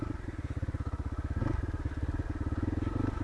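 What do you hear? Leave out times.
Crossfire RM250 dirt bike engine running at low revs with a rapid even pulse, the throttle eased on and off a little as it rides along a rough trail.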